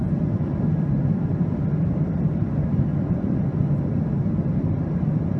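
Steady deep rumble of a jet airliner in cruise heard from inside the passenger cabin, engine and airflow noise with no change in pitch or level.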